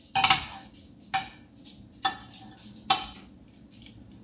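Metal spoon clinking against a ceramic casserole dish as macaroni is stirred: four sharp clinks about a second apart.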